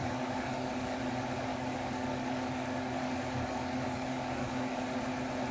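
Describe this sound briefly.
Steady hum and whoosh of an electric kitchen fan running at constant speed, with an unchanging motor hum throughout.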